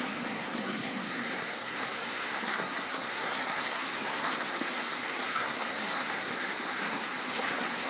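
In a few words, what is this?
water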